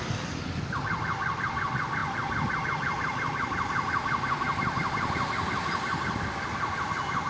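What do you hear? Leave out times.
Emergency vehicle siren over steady street traffic.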